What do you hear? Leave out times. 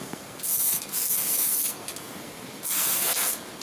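Aerosol can of stove-blacking paint spraying, a hiss that starts and stops: several short squirts.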